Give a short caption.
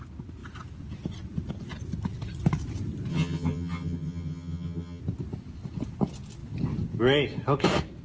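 Horse cantering over sand arena footing: irregular muffled hoofbeats and scattered thuds, over a steady low rumble.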